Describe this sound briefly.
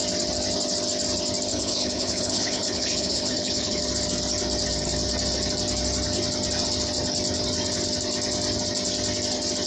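Steady hum from the aquarium's submersible pump, with a constant high-pitched trill like crickets over it.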